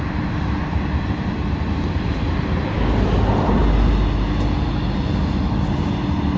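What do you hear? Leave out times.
Two tractors' engines running under load as they pull ploughs through the field, a steady drone growing gradually louder as they approach. Gusts of wind on the microphone come and go several times.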